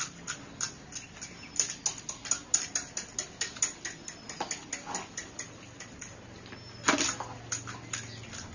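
Crisp panipuri shells cracking and being chewed, a quick irregular run of sharp crunches with a louder crunch about six and a half seconds in.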